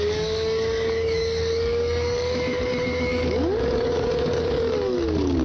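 Sport motorcycle engine held at high revs in a stationary burnout, the rear tyre spinning against the pavement. The revs climb early on, hold steady, then drop once about four and a half seconds in and climb straight back up.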